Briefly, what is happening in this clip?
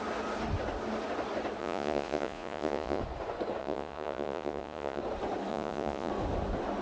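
Keihan electric train running past the station platform: a loud, steady rush of wheel and running noise.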